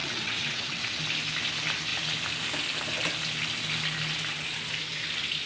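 Whole fish deep-frying in hot oil in a large steel wok: a steady crackling sizzle.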